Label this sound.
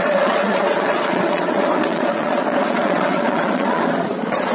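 motor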